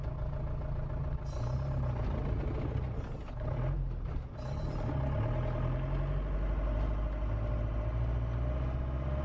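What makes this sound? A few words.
camper van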